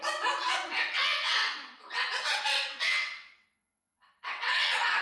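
A white cockatoo making a rapid run of loud, harsh calls, with a short break about three seconds in; the bird is angry.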